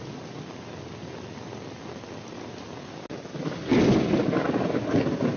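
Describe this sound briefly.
Steady rain with thunder.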